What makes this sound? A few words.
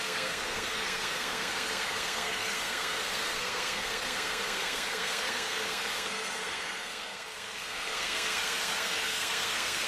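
steam locomotive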